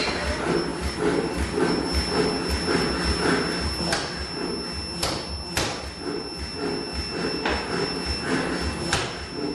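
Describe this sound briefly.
Forge-shop machinery: a medium-frequency induction heater gives a steady high whine while a pneumatic forging hammer runs with a quick rhythmic pounding.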